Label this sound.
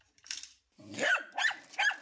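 car horn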